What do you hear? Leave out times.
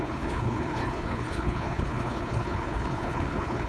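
Fire engine idling steadily, with a few faint ticks over the drone.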